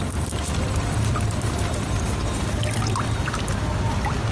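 Shallow muddy water splashing and trickling as a hand reaches in and lifts out a small fish, with a few small splashes about three seconds in. A steady low hum runs underneath.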